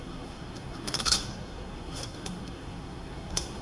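Hands handling papers on a desk: a short rasping burst of quick clicks about a second in, then a few faint ticks.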